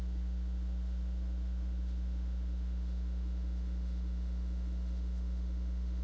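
Steady electrical hum: a low buzz with a ladder of fainter overtones above it, holding the same pitch and level throughout.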